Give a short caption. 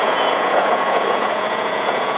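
Cabin sound of a diesel railcar running on rural track: a whine that rises slowly in pitch as the train gathers speed, with wheels clicking over rail joints.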